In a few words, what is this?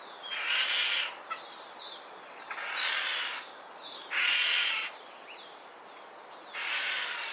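starling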